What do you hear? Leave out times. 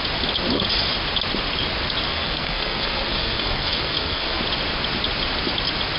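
Wild European hedgehog eating, heard as faint, scattered soft clicks of chewing over a steady hiss.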